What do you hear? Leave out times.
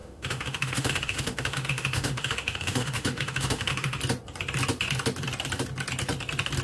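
Fast continuous typing on a Logitech G Pro mechanical keyboard with Romer-G tactile switches: a dense run of key clicks with a few brief pauses. The owner finds that each keystroke carries a ping.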